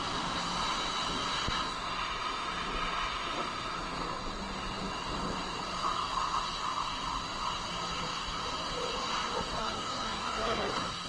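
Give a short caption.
Pressure washer spraying a steady jet of water onto the truck's bare steel inner bed panel and wheelhouse, hissing as it rinses off mud and dirt.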